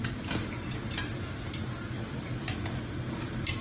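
Metal kitchen tongs clicking and tapping against an enamel pan while picking up marinated chicken pieces: light, irregular clicks, the loudest few near the end.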